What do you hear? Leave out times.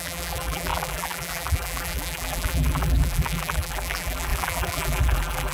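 Rain falling, a fine patter of drops.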